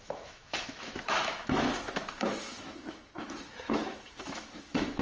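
Plastic side panel of a Husqvarna FE350 dirt bike being handled and worked loose: several sharp plastic knocks and clicks, the loudest about one and a half seconds in and near the end.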